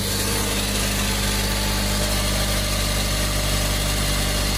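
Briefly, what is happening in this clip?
Suzuki SX4's J20A 2.0-litre four-cylinder engine started from cold: a few clicks as the key turns, a brief crank.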